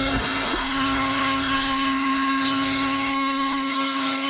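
Small personal blender running steadily as it blends a fruit smoothie, a constant motor hum, with a few low knocks in the first second. The sound cuts out abruptly near the end.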